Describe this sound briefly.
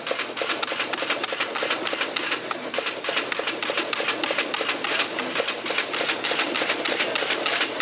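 Duplo business card cutting module running, feeding and cutting paper sheets with a fast, steady mechanical clatter of many evenly spaced clicks.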